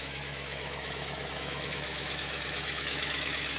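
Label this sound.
engine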